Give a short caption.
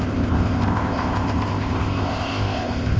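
Engine of a ZIL-131 6x6 truck working off-road, its low drone rising and falling with the throttle as the truck crawls over the course.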